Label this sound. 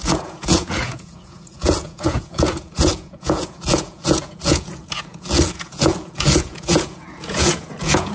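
knife chopping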